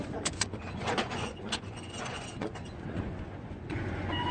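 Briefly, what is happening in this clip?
Hand pallet jack loaded with a wrapped machine being pulled across a concrete floor.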